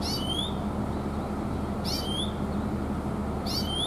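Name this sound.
greenfinch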